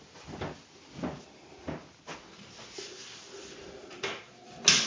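Footsteps walking through a doorway into a small tiled bathroom. Near the end comes a sharp double clatter as a wooden vanity cabinet is opened.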